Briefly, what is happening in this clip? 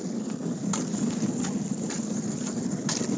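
Thin river ice crunching and crackling against a kayak's hull as the boat pushes through it: a steady rough grinding with many sharp cracks.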